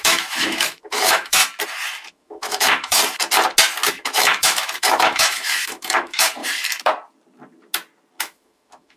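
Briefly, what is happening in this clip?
Small magnetic balls clicking and clattering as they snap together and are pressed into a flat block between white plastic boards. The sharp clicks come in dense, rapid runs with brief pauses between them.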